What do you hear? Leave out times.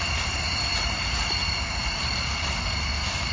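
Night insect chorus: several insects trilling steadily at different high pitches, over a low rumble.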